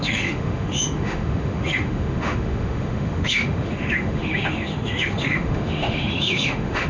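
Small birds chirping in short, scattered high calls, thickening into a quick run of chirps about four and a half to six and a half seconds in.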